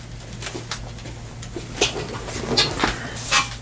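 Stack of trading cards being picked up and handled, a few short clicks and rustles in the second half, over a steady low electrical hum.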